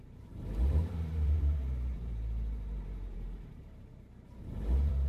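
2013 Ford Fiesta's engine revved twice from idle, once about half a second in and again near the end, each blip easing back down toward idle. It is a rev test after the check-engine codes were cleared, to see whether the fault returns.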